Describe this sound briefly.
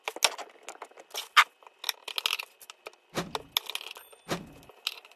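Knife cutting and scraping aloe vera leaves over a bowl.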